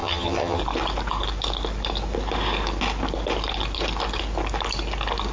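Close-up chewing of a mouthful of sushi roll: a run of small wet clicks and light crunches, uneven in rhythm.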